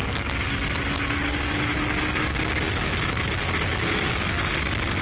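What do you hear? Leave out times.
Honda CBR250RR parallel-twin engine under hard acceleration.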